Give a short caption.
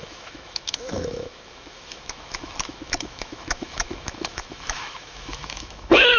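Wild boar-style grunting calls: two soft low grunts early, faint rustling and clicking in the grass.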